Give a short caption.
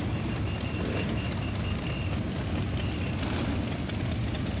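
A large group of motorcycles riding past in a procession, their engines a loud, steady, overlapping rumble.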